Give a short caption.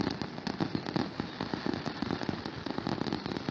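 Fireworks display: a rapid, continuous barrage of bursts and crackling.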